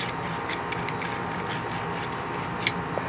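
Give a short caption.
A few small sharp clicks and taps from a die-cast toy car being handled and set down, over a steady low hiss.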